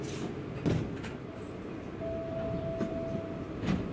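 Front-end coupling and gangway mechanism of a Tobu 500 Series Revaty train working during automated dividing. There is a brief hiss at the start, a sharp clunk about a second in, and another near the end, with a steady single tone held for about a second and a half between them.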